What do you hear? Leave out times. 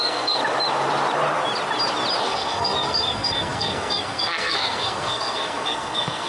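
Eastern spot-billed duck ducklings peeping in quick runs of high-pitched calls, in two bouts, with a few louder single calls in between.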